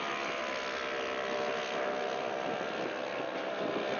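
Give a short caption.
Several side-by-side UTV race cars racing on a dirt short course. Their engines rev hard, with the pitch rising and falling as they accelerate and shift.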